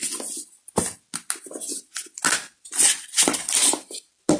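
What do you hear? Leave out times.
Hands lifting a smartphone out of its cardboard box tray: irregular rustling, scraping and light clicks of cardboard and phone being handled.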